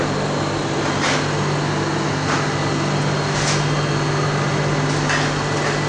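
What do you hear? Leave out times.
Steady low hum of kitchen equipment, with scattered knocks, clicks and rustles as cardboard boxes and plastic bags are handled.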